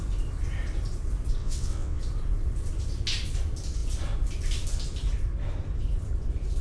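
Shower running: a steady spray of water falling on a person and the tiled floor, with irregular louder splashes as he rinses and rubs his hair.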